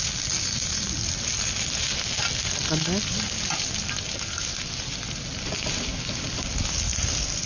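Beef tripe and fatty intestines sizzling steadily on a hot griddle pan, with metal tongs clicking against the pan now and then as the pieces are turned.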